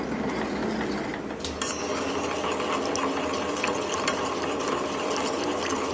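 Metal ladle stirring a thick, simmering sweet fish sauce syrup in a stainless steel pot. Light scrapes and a few faint clinks of the ladle against the pot.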